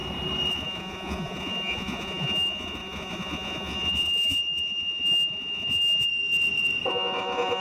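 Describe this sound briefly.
A freight train's cars rolling past, moving from empty coal hoppers to new FreightCar America well cars: a steady rumble of steel wheels on rail.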